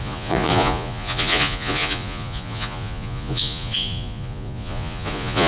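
Small rustles and clicks of someone rummaging for a mechanical-pencil lead case, then two sharp plastic clicks in quick succession about midway.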